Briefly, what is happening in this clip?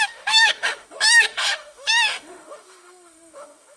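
A flock of domestic geese honking again and again in loud runs, with lower gabbling notes between the honks.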